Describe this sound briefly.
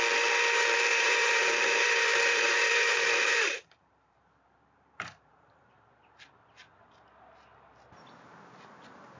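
Electric drill running steadily at high speed.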